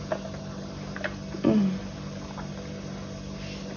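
A woman sipping a drink through a metal straw from an insulated tumbler: a few faint clicks, and a short vocal "mm" with falling pitch about one and a half seconds in, over a low steady hum.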